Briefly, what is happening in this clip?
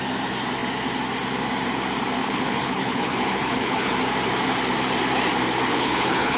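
JCB backhoe loader's diesel engine working under load while the machine digs, loud and dense.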